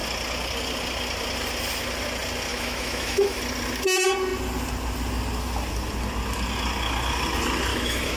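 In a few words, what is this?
car horn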